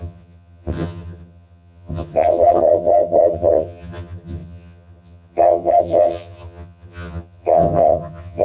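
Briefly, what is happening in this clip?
A dog barking in repeated volleys of two to five quick barks.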